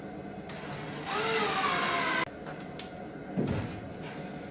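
Cordless drill driving a coarse-thread pocket-hole screw into plywood: the motor whines with its pitch shifting as the screw draws tight, then cuts off abruptly about two and a half seconds in. A single thump follows about a second later.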